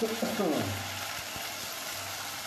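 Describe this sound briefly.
Lentils and diced potato frying in hot mustard oil in a metal kadai, a steady sizzle over a low hum.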